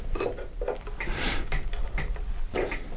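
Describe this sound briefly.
Metal staples being worked and pried out of a wooden chair seat around a leg joint with a hand tool: scraping, clicks and sharp knocks.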